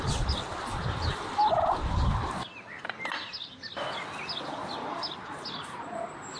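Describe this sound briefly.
Domestic turkeys calling.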